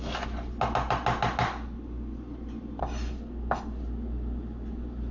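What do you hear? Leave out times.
Kitchen knife chopping on a cutting board.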